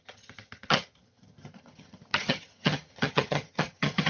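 Packaging being handled and torn open by hand. There is one sharp crack about a second in, then a quick run of crinkling, tearing crackles through the second half.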